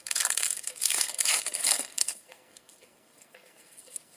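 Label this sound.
card pack wrapper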